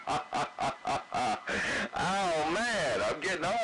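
Sound received over a CB radio: about two seconds of rapidly chopped, stuttering sound, then wavering voice-like calls whose pitch swings up and down.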